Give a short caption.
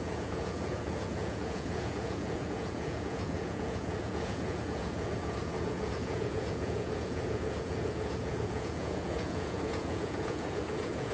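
Five-colour Heidelberg Speedmaster SM 52-5 sheetfed offset press running, a steady mechanical clatter with a thin high whine over it.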